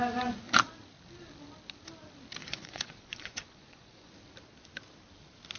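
Adhesive tape being peeled off a painted clay flower pot and handled: a sharp click just under a second in, then scattered crinkles and crackles. A brief voice sounds at the very start.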